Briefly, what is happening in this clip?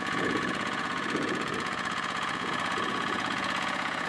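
Kubota single-cylinder diesel engine of a two-wheel walking tractor chugging steadily while it hauls a loaded trailer of rice sacks through deep mud.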